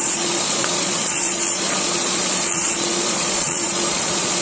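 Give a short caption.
Benchtop table saw running steadily with a motor whine and hiss while small solid-wood blocks are crosscut on a sled.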